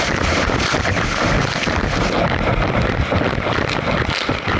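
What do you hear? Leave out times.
Wind buffeting the microphone of a camera at the stern of a speeding motorboat, mixed with the churning wake and spray spattering onto it. Steady and loud, with constant crackling from the water droplets.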